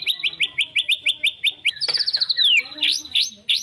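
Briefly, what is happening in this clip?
White-rumped shama singing: long runs of rapid, sharply repeated notes like a rattle, broken by a couple of sweeping whistled phrases.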